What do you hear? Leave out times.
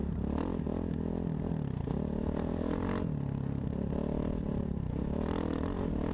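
Kawasaki KX450F four-stroke single-cylinder dirt bike engine running under load, its pitch rising and falling with throttle and gear changes. Wind noise on the microphone and rattling of the bike over the rough dirt trail run underneath.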